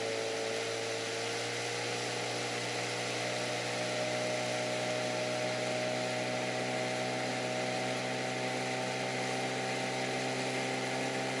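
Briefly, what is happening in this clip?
Outboard motor on an inflatable boat running under way.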